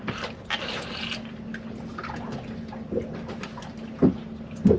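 Water lapping and dripping against the hull of a small boat, with three short soft knocks in the second half over a steady low hum.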